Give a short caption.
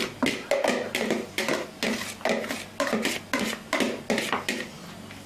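Boiled eggs being grated on a hand grater over a salad.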